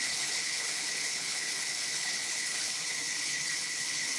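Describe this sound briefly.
Band sawmill running as its blade cuts through an East Indian rosewood log: a loud, even, high hiss with a steady whine that does not let up.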